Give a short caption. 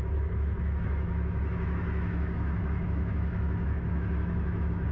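Steady deep drone of an ocean-going tugboat's diesel machinery, a low hum with a few fixed tones above it and no change in speed.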